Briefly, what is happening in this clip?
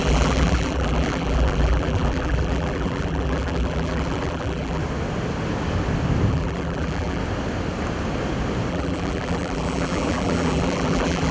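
Heavy surf: large waves breaking over the boulders of a rocky shore and washing back, a continuous rushing noise that swells and eases from wave to wave.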